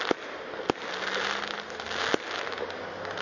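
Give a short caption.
Aerial fireworks display.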